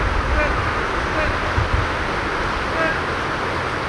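Steady wind on the microphone outdoors: a low rumble under an even hiss, with a few faint distant voices or chirps in it.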